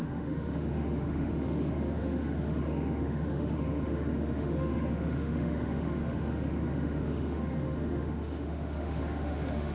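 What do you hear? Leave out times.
Jet airliner cabin noise in flight: a loud, steady rumble of turbofan engine and airflow heard from a window seat beside the engine.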